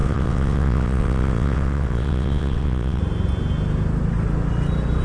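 A TVS Ntorq 125 scooter at riding speed in traffic: a steady rush of engine, wind and road noise.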